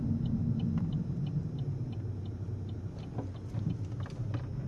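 Car interior noise while driving fast over a rough road: a steady low rumble of tyres and engine. A faint, regular ticking, about three a second, runs through the first half.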